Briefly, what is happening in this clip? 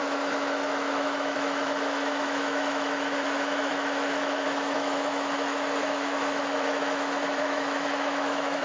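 VS Sassoon Airmax hair dryer running steadily, a rush of air over a steady motor hum, blowing hot air to soften the speaker's sealing paste.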